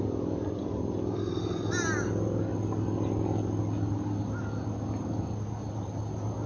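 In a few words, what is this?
animal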